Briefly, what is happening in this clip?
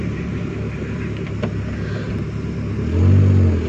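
A vehicle driving along a road, its engine running with a steady low hum.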